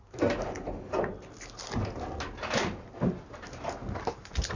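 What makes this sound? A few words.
angle grinder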